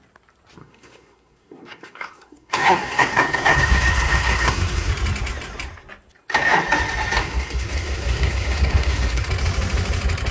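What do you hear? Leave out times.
2008 Kawasaki Mule's engine cranked by its starter.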